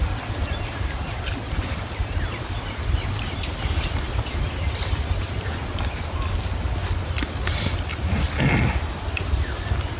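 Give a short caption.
Outdoor ambience.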